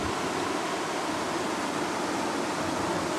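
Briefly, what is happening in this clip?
Steady, even rush of river water spilling over a low weir, holding the same level throughout.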